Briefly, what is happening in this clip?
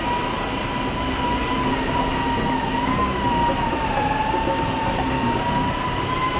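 Paint booth ventilation running: a steady rush of moving air with a high whine that drifts slightly in pitch.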